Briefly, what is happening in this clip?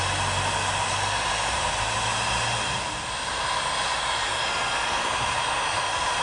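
Electric heat gun running steadily, its fan blowing an even rush of hot air with a faint whine, as it shrinks heat-shrink tubing onto a battery cable splice.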